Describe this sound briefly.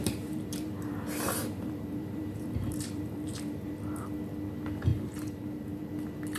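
Close-up eating sounds: chewing and wet mouth noises, with scattered short clicks and squishes as bare fingers work rice and soft boiled vegetables. A steady low hum runs underneath.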